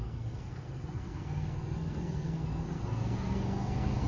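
Chevrolet Silverado 2500 HD's Duramax turbo-diesel V8 pulling hard under full acceleration, heard from inside the cab, its drone growing louder and slowly rising in pitch as the truck gathers speed.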